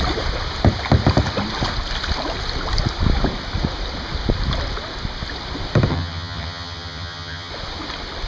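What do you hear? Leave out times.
Kayak paddle strokes dipping and splashing over the steady rush of a shallow, rippling river.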